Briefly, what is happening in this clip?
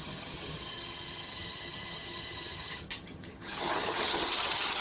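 Metal bottle caps clattering and sliding over one another as a motorised Lego Technic bulldozer's blade shoves into a pyramid of them.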